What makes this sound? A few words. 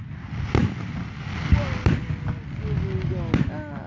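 fireworks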